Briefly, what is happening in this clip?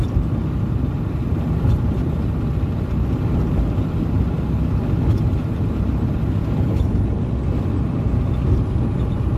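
Ford Cargo 712 diesel light truck on the move, heard from inside the cab.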